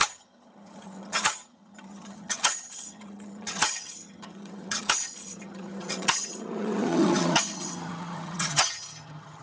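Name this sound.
post driver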